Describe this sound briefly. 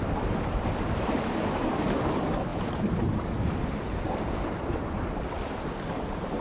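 Sea surf and wind buffeting the microphone: a steady rushing noise that swells now and then.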